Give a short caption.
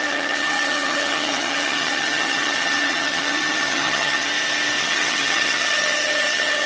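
CNC nesting router cutting melamine-faced particleboard: a steady high spindle whine over a rushing noise of cutter and dust extraction, with a lower tone that comes and goes.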